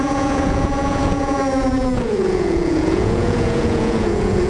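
Beecrazy Daredevil FPV racing quadcopter's electric motors and propellers whining in flight, heard from on board. The pitch holds steady, drops about two seconds in as the throttle eases, then rises back and levels off.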